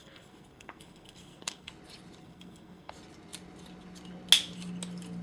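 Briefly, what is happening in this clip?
Plastic clicks and snaps of a transforming robot figure's joints and parts being moved and clicked into place by hand. They come irregularly, with a few sharper, louder snaps among the light ticks.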